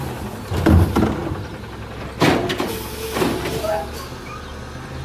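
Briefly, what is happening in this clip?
Refurbished 2009 Autocar dual-axle garbage truck with an automated side-loading arm at work: engine running with air-brake hiss, and several loud bangs as the arm lifts a trash cart, tips it into the hopper and sets it back down.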